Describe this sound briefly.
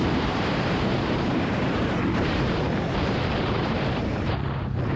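Dirt bike engine running hard under a loud rushing hiss.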